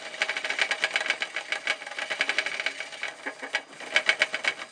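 Bristle scrub pad rubbed rapidly back and forth over the stainless steel inside of a grill lid, a fast run of scratchy strokes that falters briefly a little before four seconds. It is scrubbing degreaser into old grease stains on the steel.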